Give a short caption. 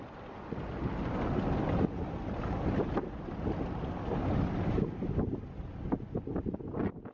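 Road and engine noise heard from inside a car's cabin as it drives through city streets.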